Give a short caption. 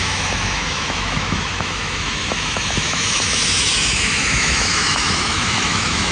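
Road traffic: several cars pass one after another, each swelling and fading, over a steady background of traffic noise.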